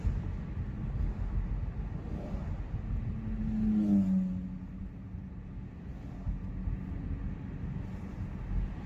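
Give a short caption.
Cabin noise of a car driving on city streets: a steady low road-and-engine rumble.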